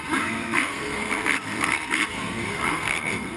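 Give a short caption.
A field of motocross bikes revving at the starting gate, many engines overlapping and rising and falling in pitch.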